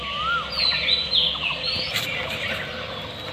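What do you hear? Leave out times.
Birds calling: short whistled notes that rise and fall, and quick higher chirps, over a steady low background hum.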